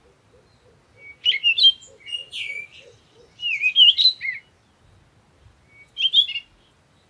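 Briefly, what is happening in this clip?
A songbird singing several short, quick warbling phrases of chirps and whistles.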